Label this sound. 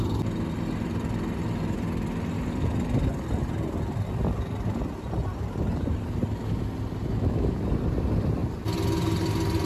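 boat engine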